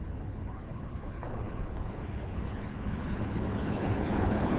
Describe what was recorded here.
This recording is made from a rooftop in Pakuriya, a neighbourhood very close to Dhaka international airport. You get to hear the overhead airplanes from very close.